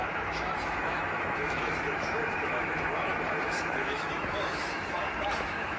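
Steady hiss of receiver static from an amateur radio transceiver, heard through its speaker, with a faint low hum underneath.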